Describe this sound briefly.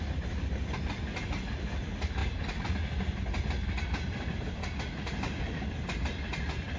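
A departing freight train rolling past, its wagons' wheels clicking over rail joints above a steady low rumble.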